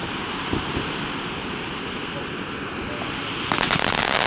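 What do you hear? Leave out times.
Ground fountain firework hissing steadily as it sprays sparks.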